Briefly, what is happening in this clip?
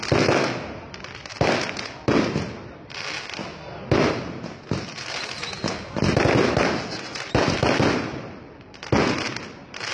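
Aerial fireworks bursting overhead: about a dozen sharp bangs at irregular intervals, each trailing off before the next.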